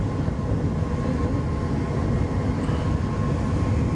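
Alstom NS-16 metro train running between stations, heard from inside the driver's cab: a steady low rumble of wheels on rail with a thin steady tone above it.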